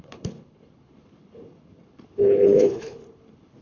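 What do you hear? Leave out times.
Electric sewing machine stitching in four short runs with pauses between.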